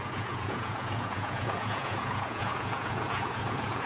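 Heavy truck's diesel engine running steadily, a low even drone with no change in speed.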